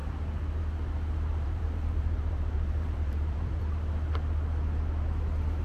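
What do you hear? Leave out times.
Sightseeing boat's engine running with a steady deep drone, getting louder.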